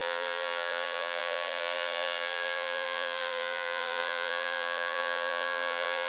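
Radio-controlled model racing boats running flat out: a steady, high buzzing whine from their small high-revving motors, wavering slightly in pitch.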